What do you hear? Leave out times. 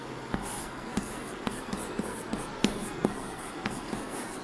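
Chalk writing on a chalkboard: a run of short, irregular taps and scratchy strokes as words are written out by hand.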